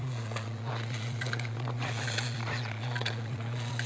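A steady low hum, with a dozen or so short clacks and scrapes scattered over it as a slalom skier passes through the gates.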